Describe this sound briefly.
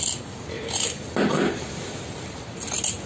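Scissors snipping through layered fabric, trimming excess off a sewn seam: about ten short, separate snips at an uneven pace.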